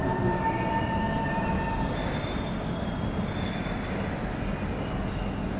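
SMRT C151 metro train slowing into an underground station over a low rumble, with a steady high whine that stops about two seconds in. Fainter, higher squeals follow as it brakes.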